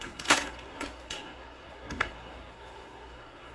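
A few light clicks and taps of crab shell being handled and picked apart by hand, with one brief ringing clink about a second in.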